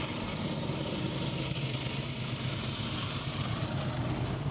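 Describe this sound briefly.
Passenger train passing: carriages rolling by with steady wheel and rail noise.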